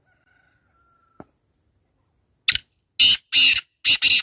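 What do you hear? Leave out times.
Male black francolin calling at close range.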